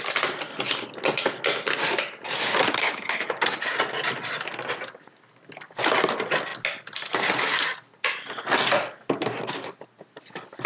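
Clear plastic blister packaging crinkling and crackling as it is handled and pieces of the toy are pulled out, in irregular bursts with sharp clicks and a brief pause about halfway.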